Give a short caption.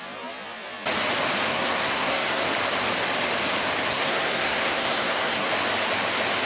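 Small mountain stream rushing over riffles and little cascades, a steady rush of water.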